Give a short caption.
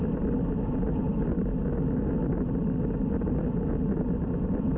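Wind rushing over the microphone of a camera on a road bike riding at about 25 mph, mixed with tyre noise on the asphalt: a loud, steady rush, heaviest in the low range.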